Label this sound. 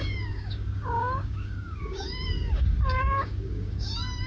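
kitten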